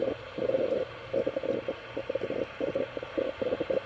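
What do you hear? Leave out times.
Espresso maker sputtering and gurgling as steam pushes coffee through into its glass carafe, in rapid, irregular bubbling pops.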